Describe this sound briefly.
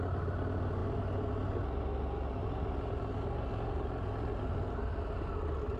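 KTM Adventure motorcycle engine running at a steady pace while riding.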